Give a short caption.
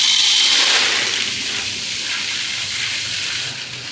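Malted barley poured from a plastic bag into a plastic five-gallon bucket, a continuous rattling hiss of falling grain.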